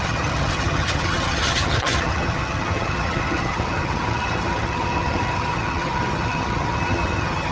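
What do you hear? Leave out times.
Steady low rumble and hum inside an Amtrak Coast Starlight dining car.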